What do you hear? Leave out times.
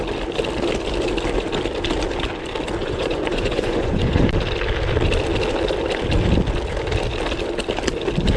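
Specialized gravel bike rolling over a loose, rocky gravel track: tyres crunching on stones and the frame and parts rattling in a steady, dense chatter, with an uneven low rumble underneath.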